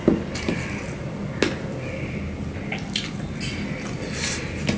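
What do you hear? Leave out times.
Fingers mixing and squishing rice on a stainless-steel plate, with a few sharp clicks as fingertips touch the metal.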